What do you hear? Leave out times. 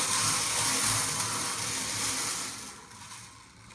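Twelve-sided wooden lazy Susan turning on its swivel bearing.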